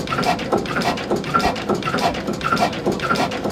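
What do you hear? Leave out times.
1928 Modaag D4 stationary diesel engine running steadily at slow speed: an even mechanical clatter of its moving parts.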